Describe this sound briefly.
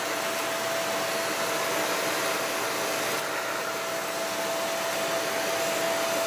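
Samsung Motion Sync vacuum cleaner running steadily: a loud rush of suction air with a steady whine from the motor, as its floor brush is pushed over carpet.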